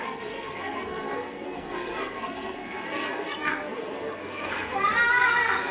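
A group of young children chattering over one another, with one high voice louder and longer near the end.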